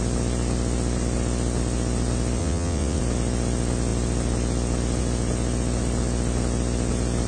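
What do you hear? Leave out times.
Steady low hum made of several even tones under a light hiss, unchanging throughout.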